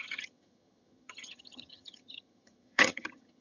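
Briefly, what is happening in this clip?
Hot water being poured into a drinking vessel in two short pours.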